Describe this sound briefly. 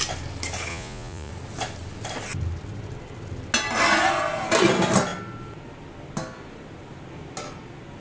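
Steel spoon clinking and scraping against a steel kadai.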